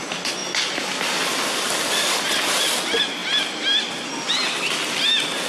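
A run of short, high-pitched animal chirps repeating about three times a second for a few seconds, after a couple of sharp dry crackles about half a second in.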